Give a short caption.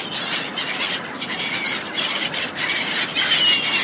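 Riverside ambience: birds chirping and calling continually over the steady rush of river water.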